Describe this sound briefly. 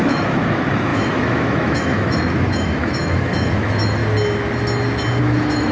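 Level-crossing warning bell ringing in short repeated strokes over a steady low rumble of road traffic.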